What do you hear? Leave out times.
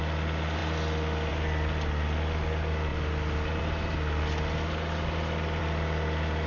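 Kioti DK40SE compact tractor's diesel engine running steadily as the tractor maneuvers with its front-loader grapple.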